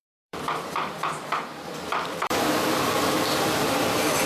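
About six sharp knocks with a short metallic ring, then, a couple of seconds in, a steady whooshing drone with a low hum: a kitchen range hood fan running over lit gas burners.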